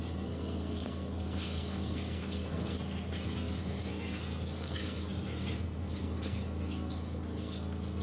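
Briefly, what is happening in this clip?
Tap water running into a stainless steel kitchen sink while a child washes dishes.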